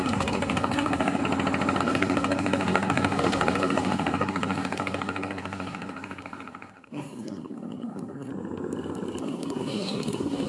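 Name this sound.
engine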